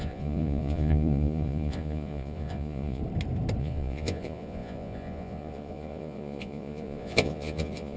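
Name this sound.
wind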